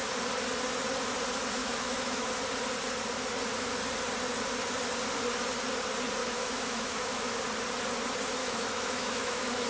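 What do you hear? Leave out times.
A swarm of Japanese honeybees in flight, a dense, steady buzzing hum of many wings as the colony issues from its hive to swarm.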